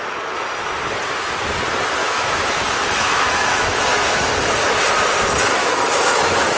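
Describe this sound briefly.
Airbus A330-300's Rolls-Royce Trent 700 turbofan engines on final approach at low power as the airliner passes close by to land.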